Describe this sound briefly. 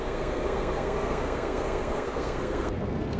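Wind rushing over the microphone on a moving Suzuki Burgman 400 scooter, with the single-cylinder engine and road noise running steadily beneath.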